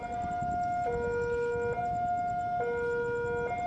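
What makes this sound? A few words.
level crossing alarm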